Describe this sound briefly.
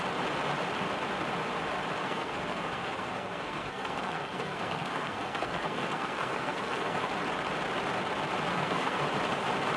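Steady heavy rain drumming on a car's roof and windshield, heard from inside the car.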